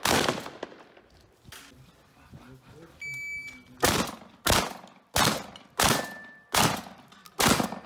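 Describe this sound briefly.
12-gauge competition shotgun firing on a practical shooting stage.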